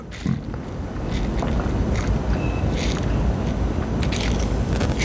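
A person sipping ice-cold water through a straw from a plastic tumbler: steady sucking with a few faint clicks.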